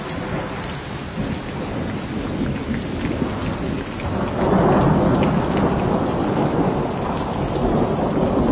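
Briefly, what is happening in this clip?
A thunderstorm.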